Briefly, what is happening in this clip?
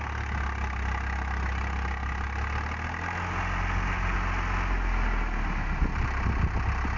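Old Standard tractor's diesel engine running under load as it pulls a loaded trolley through sand, heavy enough that the front wheels lift.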